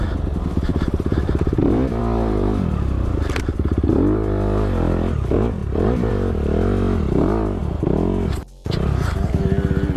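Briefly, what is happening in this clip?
Honda CRF250RX's single-cylinder four-stroke engine heard close up from the rider's helmet, its pitch rising and falling as the throttle opens and closes and it climbs through the gears.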